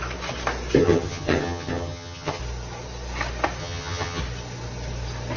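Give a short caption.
Pickling salt being measured out of a resealable plastic bag with a plastic measuring spoon.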